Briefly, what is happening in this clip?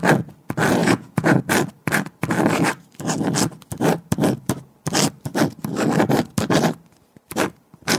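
Pen writing on paper.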